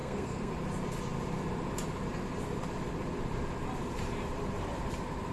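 Cabin noise inside a BKM 321 trolleybus on the move: a steady low rumble from the ride, with a faint steady high tone and a few light rattles.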